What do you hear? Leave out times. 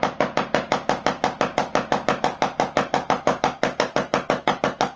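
Wooden drumsticks tapping a rubber drum practice pad in alternating single strokes: a fast, even stream of 16th notes, every stroke at the same loudness.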